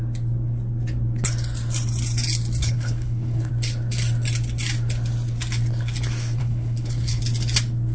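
Football trading cards sliding and rubbing against each other as they are flipped through by hand: a run of quick, papery scraping swishes with a sharp snap near the end. A steady low hum runs underneath.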